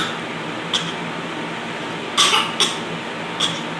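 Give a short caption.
A small spoon clicking and scraping against a plastic bowl: about nine short, irregular clicks.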